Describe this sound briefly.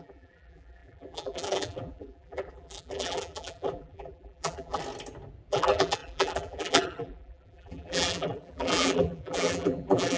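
Ratchet wrench clicking in repeated back-and-forth strokes as it loosens a bolt on a golf cart's roof strut, with a couple of short pauses between runs.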